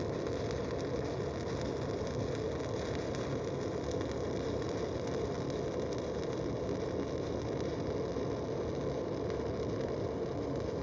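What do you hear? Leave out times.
Stick (shielded metal arc) welding with a 1/8-inch 7018-1 electrode at about 125 amps: the arc burns steadily as the bead is run.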